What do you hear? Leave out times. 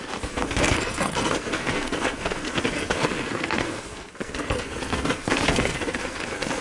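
Mountain bike riding fast down a dirt forest trail.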